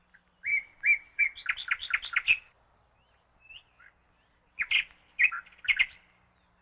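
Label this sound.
bird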